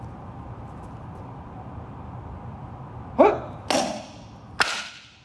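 A fist strike breaks a hand-held wooden taekwondo board about three seconds in: a loud, sharp crack with a short rising shout. A second burst follows half a second later, and a further sharp crack like a clap comes about a second after the strike.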